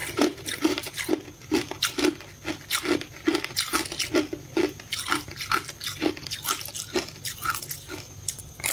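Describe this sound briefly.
Thin ice being bitten and chewed close to the microphone.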